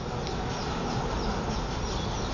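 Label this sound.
lighter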